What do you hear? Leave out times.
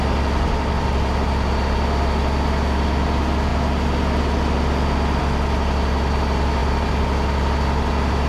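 Steady mechanical hum.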